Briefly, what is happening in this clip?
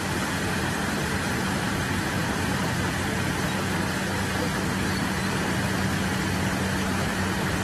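Steady low motor hum under a constant hiss.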